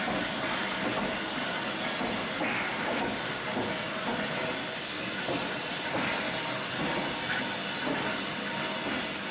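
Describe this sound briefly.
Steam locomotive No. 734, a 2-8-0, hissing steam steadily while it stands on a turning turntable.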